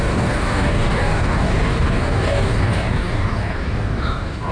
Saint Ignatius High School Station, Luzhou District - walking in the MRT station
walking in the MRT station
Binaural recordings, Sony PCM D50 + Soundman OKM II